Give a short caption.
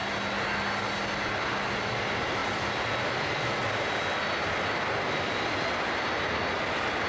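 Twin Rolls-Royce Trent 800 turbofans of a Boeing 777-200ER at takeoff thrust: a loud, steady jet roar with a high fan whine over it, through the takeoff roll, liftoff and climb-out. The roar eases a little in the later part.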